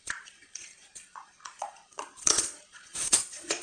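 Close-miked eating of snow crab: irregular crunches and clicks of crab shell being cracked apart and meat being chewed, loudest about two and a half and three and a quarter seconds in.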